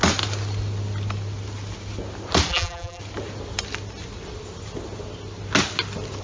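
FiveJoy survival shovel's blade hacking into a wooden log: three sharp chops, roughly two to three seconds apart.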